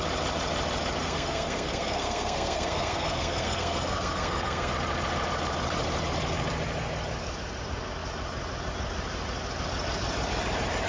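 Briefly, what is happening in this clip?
Large stationary engine of an old sawmill's power unit running steadily.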